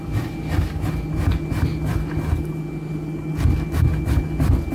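Block of Chihuahua cheese rubbed down a stainless-steel box grater in quick strokes, about three a second, each a rasping scrape with a low thud. The strokes get louder about three and a half seconds in.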